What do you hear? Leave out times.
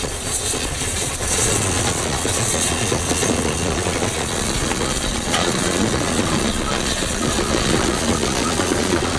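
A steam cogwheel train running, its wheels clattering on the rails and steam hissing.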